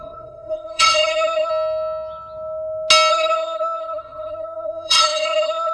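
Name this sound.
church bell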